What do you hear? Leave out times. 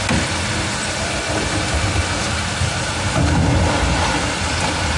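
Cooking at a gas stove over a steady low hum.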